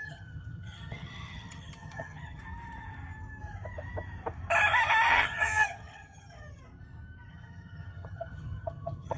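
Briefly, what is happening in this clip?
Gamefowl roosters crowing again and again, several birds answering one another, with clucking between the crows over a low steady hum.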